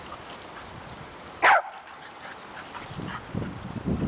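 A dog gives one short, high yelp that falls in pitch, about halfway through, during rough play with other dogs. Near the end, a low rustling noise builds.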